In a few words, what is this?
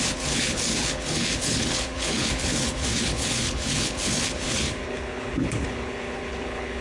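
paintbrush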